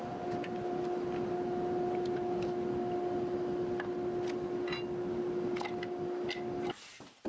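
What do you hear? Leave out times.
Table saw running with a steady hum as an ipe hardwood board is fed past the blade.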